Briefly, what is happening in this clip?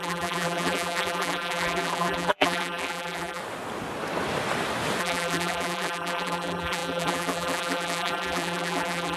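Ocean surf breaking and washing up a sandy beach, foaming waves making a steady rush.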